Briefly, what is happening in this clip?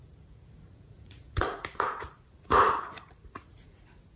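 Hand-played slime and packaging sounds: a scatter of separate clicks and snaps from plastic slime tubs and lids, with sticky squishing and popping as slime is stretched and squeezed by hand.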